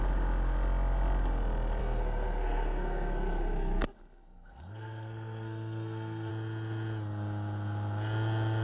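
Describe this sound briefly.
Electric motor and propeller of a foam RC airplane heard from a camera mounted inside it.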